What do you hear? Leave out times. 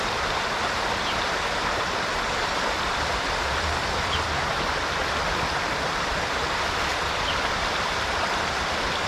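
Steady rushing of river water over rapids.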